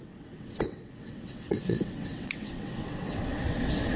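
Sharp metallic clinks and knocks of a BMW X5 E53 front brake caliper's parts being handled and fitted together: three knocks about a second apart, then a few lighter ticks. A low rumbling noise builds in near the end.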